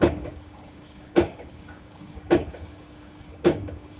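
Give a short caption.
ZM-790 automatic double-loop (Wire-O) binding wire cutting machine running.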